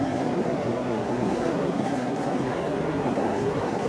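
Aichi Loop Railway 2000 series electric train standing at the platform, its onboard equipment giving a steady, even noise.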